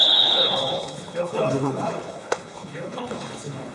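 A steady high-pitched signal tone, the kind that stops a wrestling bout, sounds on and cuts off about a second in. Voices echo in the sports hall after it, with one sharp knock about midway.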